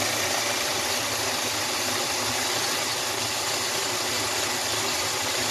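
Mini metal lathe running at speed, turning a NEMA 23 stepper motor that is being back-driven as a generator; a steady, even machine noise with no change in pitch.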